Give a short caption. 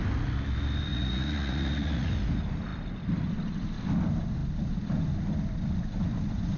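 Amphibious trike's Rotax 912 engine and pusher propeller running in flight, with wind on the microphone.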